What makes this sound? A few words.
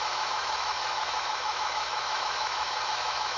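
hydraulic pump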